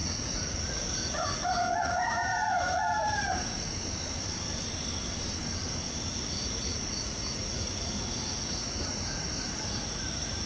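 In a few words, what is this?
rooster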